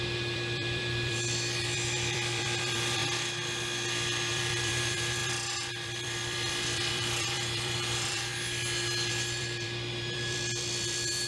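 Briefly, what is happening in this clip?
Table saw running with a steady motor hum and blade whine, its blade trimming the ends of small purpleheart and yellowheart blocks held in a sled jig.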